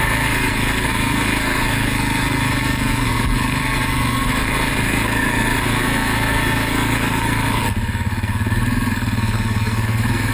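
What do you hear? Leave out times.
ATV engine running under way while the quad is ridden across sand and into shallow river water.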